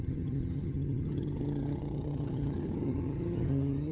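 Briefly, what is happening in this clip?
Kawasaki Z750R's inline-four engine idling at a standstill.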